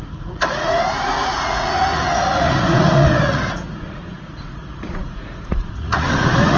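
Electric recovery winch pulling a heavy load in two bursts of about three seconds each, switched on and off abruptly. Its motor whine wavers as it strains against the weight.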